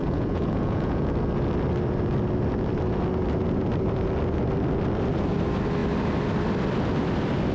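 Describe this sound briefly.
Ducati Panigale V2's 955 cc twin-cylinder engine running at freeway speed, with heavy wind rush on the microphone.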